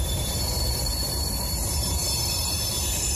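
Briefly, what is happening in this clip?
Empty covered hopper cars of a freight train rolling past close by: a steady rumble of wheels on rail with a thin, steady high squeal from the wheels over it.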